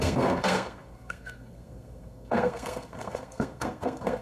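Refrigerator freezer drawer pulled open with a few sharp knocks and clatters, then bagged plastic grinder parts set down inside it with a sharp knock and a run of lighter clicks and knocks.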